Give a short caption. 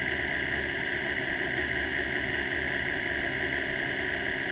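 Formula 3 single-seater's engine idling steadily at about 2,000 rpm under a constant hiss, heard from a camera mounted on the car as it rolls to a stop.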